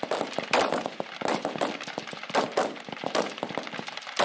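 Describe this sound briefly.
Many rifles firing along a rifle-range firing line during a rapid-fire string: overlapping shots in a dense, irregular stream, with no pause.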